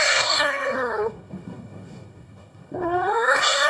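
A cat meowing: two long, drawn-out meows, each rising and then falling in pitch, the first ending about a second in and the second starting about three seconds in.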